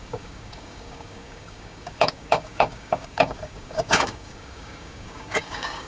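Sharp clicks and knocks from parts being handled on a motorcycle engine's side cover: about five in quick succession a couple of seconds in, then a few more and a brief rustle.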